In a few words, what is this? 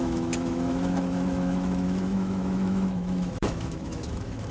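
car engine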